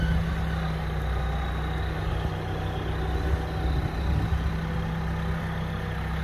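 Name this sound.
diesel engine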